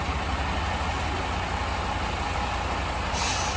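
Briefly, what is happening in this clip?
Diesel engine of a Tata tipper truck running steadily as it pulls in and manoeuvres at close range. Four short, sharp air-brake hisses are spread through the passage.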